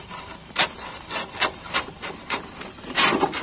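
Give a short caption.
RC crawler trucks working their way over rocks: the geared electric drivetrain grinding, with tyres and chassis scraping, clicking and knocking against stone in an irregular stream.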